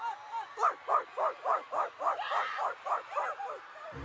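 Rapid yapping like a small dog's: about a dozen short, high yelps, roughly four a second, starting about a second in and stopping just before the end.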